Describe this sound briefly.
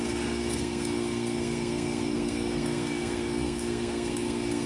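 A small dog gnawing and chewing a stick-like chew treat: faint, scattered wet clicks.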